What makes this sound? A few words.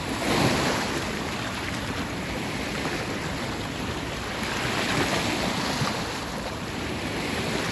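ocean waves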